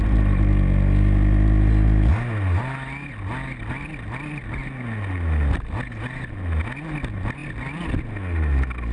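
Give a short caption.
Small two-stroke engine of a 1/5-scale gas RC buggy racing on a dirt track, revving up and down over and over as the throttle is worked.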